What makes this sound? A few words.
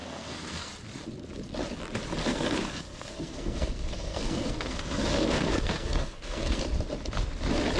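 snowboard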